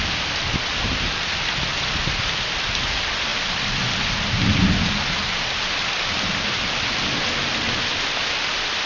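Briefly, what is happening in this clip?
Steady rain falling.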